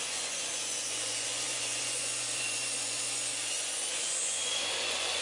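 Homemade table saw built from a circular saw, with a new 8¼-inch finishing blade, running steadily while ripping a piece of cedar. The blade's cutting noise sits over the motor's hum, and the tone shifts slightly about three and a half seconds in.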